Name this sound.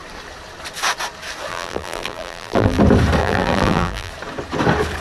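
hammer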